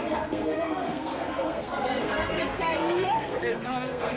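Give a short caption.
Crowd chatter: many people talking at once.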